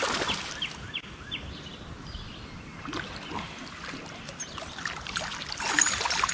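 Light splashing and sloshing of water as a small hooked smallmouth bass is played at the surface beside a kayak, with splashes loudest about six seconds in.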